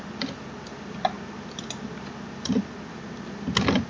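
Computer keyboard keystrokes: a few scattered single key clicks, then a quick run of several keys near the end, as code is typed.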